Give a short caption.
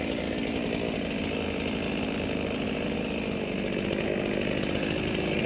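Two-stroke chainsaw running steadily.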